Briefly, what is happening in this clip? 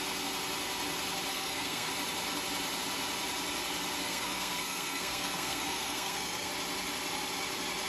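Homemade sawmill running steadily, its motor and blade giving an even hum and whir.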